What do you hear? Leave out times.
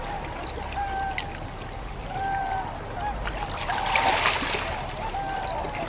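A flock of waterfowl calling over and over in short honking notes, many voices overlapping.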